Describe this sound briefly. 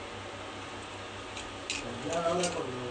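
Knife and fork cutting through the crisp fried breading of a veal cachopo on a plate.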